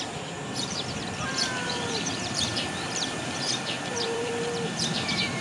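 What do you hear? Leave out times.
Cats meowing.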